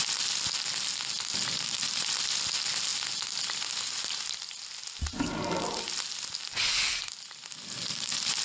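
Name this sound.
frying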